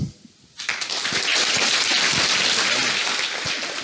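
Audience applause in a large hall. It breaks out about a second in, builds quickly and then slowly dies away.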